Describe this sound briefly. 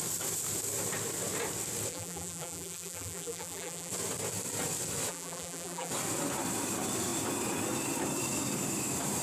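Puffed rice making machine running with a steady hiss, dotted with many small irregular crackling ticks of rice grains tumbling in its rotating mesh sieve drum.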